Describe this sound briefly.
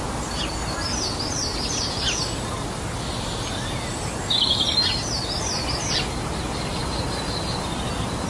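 Birds chirping in repeated short phrases over steady, faint outdoor background noise.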